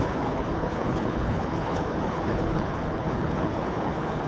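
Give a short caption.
Brushless electric motor and propeller of a foam RC Cessna 182 running in flight, heard from an onboard camera as a steady hum under a heavy rush of wind over the microphone. The hum shifts in pitch a little as the throttle changes.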